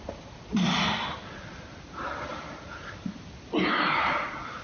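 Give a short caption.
A man breathing out hard with the effort of push-ups.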